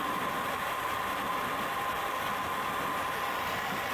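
Kalamazoo horizontal metal-cutting bandsaw running and cutting through a round metal bar under coolant: a steady, even cutting noise with a steady high whine through it.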